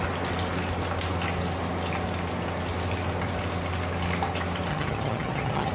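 Hot oil sizzling in a wok, with fine, irregular crackles and pops, as fried chicken wings drain in a wire strainer held just above it.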